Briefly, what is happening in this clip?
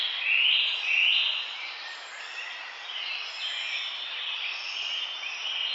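Several birds chirping and calling, with many short repeated notes.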